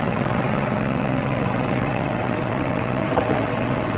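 Portable generator's small engine running steadily, with one sharp click about three and a half seconds in.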